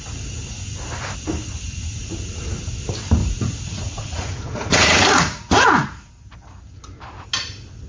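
Air impact wrench with a 19 mm socket rattling a wheel's lug nut loose: a loud burst about four and a half seconds in, then a second short burst, each winding down with a falling whine. Low steady shop hiss before the bursts.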